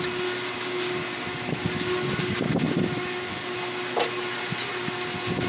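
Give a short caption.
Hand trowel and float scraping and tapping on wet sand-and-cement mortar in short, scattered strokes, over a steady background hum.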